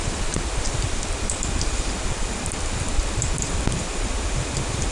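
Two sharp computer mouse clicks, about three seconds apart, over a steady low hum from the recording microphone, with a few faint high ticks in between.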